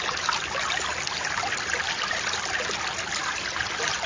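Creek water running through and around a sluice box in the stream, a steady trickling babble.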